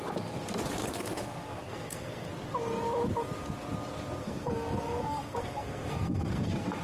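Young chickens, 11-week-old pullets, giving short level calls about three seconds in and again near five seconds, with rustling and clicks from the birds at the start. A louder low thump comes a little after six seconds.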